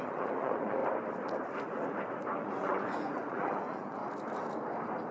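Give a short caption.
Jet noise from Blue Impulse Kawasaki T-4 jets flying aerobatics overhead: a loud, steady rush that holds without clear rises or falls.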